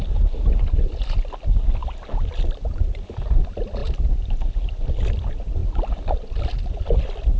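Kayak paddling: a double-bladed paddle dipping and splashing on alternate sides, with irregular water drips and wind rumbling on the microphone.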